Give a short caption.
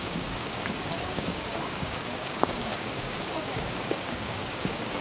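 Heavy rain falling steadily.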